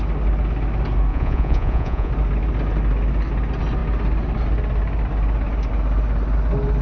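Belarus MTZ 1221.2 tractor's six-cylinder diesel engine running steadily, heard from inside the cab, with a few sharp clicks over it.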